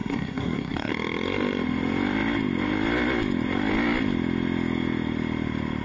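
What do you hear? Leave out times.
Dirt bike engine running under way on a dirt track, its pitch climbing and falling again and again as the rider accelerates and backs off.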